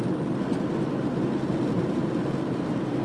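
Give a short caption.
Steady low rumble of a car driving along city streets, with road and engine noise heard from on board the car.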